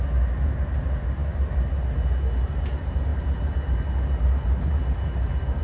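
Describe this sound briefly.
Freight train rolling past, a steady low rumble of the cars on the rails with a faint thin tone held above it.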